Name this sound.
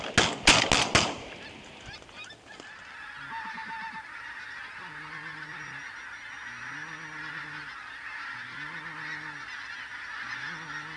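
geese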